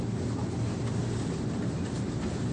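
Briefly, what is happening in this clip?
Escalator running: a steady low mechanical hum and rumble, with occasional light clicks.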